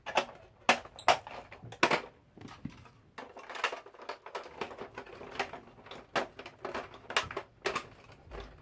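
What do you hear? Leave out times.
Irregular clicks, clacks and knocks of hard plastic as a Bruder John Deere 7930 toy tractor and its front loader are handled and fitted together.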